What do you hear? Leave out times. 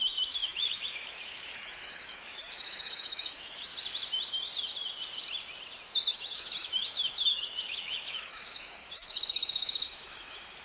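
Chorus of several songbirds singing at once, overlapping phrases of rapid repeated high notes.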